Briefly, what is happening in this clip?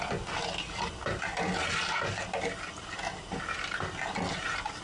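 A ladle stirring sugar into water in a stainless steel pot, scraping and tapping irregularly against the pot's bottom and sides as the sugar dissolves.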